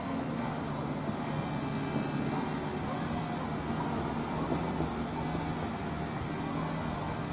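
Steady open-air ambience at a football game: distant, indistinct crowd voices over a low hum.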